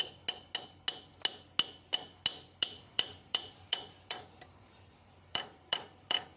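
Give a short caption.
Steel hand hammer striking a tight lock pin, not yet fully seated, into a forklift's king-pin steering knuckle.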